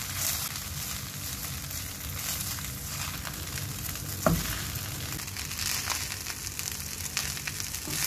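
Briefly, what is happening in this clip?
Food sizzling as it stir-fries in a pan, stirred and scraped with a spatula.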